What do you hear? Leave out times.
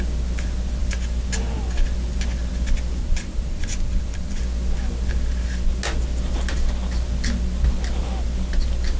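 Light clicks and rustles of paper handling as a glued quilling-paper strip is worked around a round cylindrical form and slid off it, over a steady low hum.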